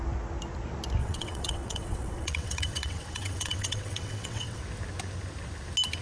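A scattering of light, sharp clicks and clinks, thickest in the second half, with one louder click about six seconds in, over a low steady rumble.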